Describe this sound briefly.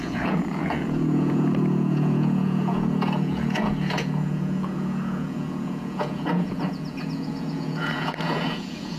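A vehicle engine starting and running with a steady low hum.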